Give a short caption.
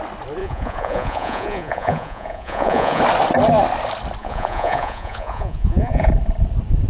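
A hooked muskie thrashing and splashing in the water beside a fishing boat as it is netted.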